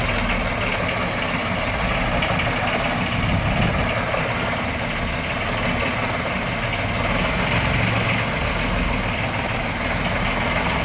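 Outrigger fishing boat's engine running steadily at low speed.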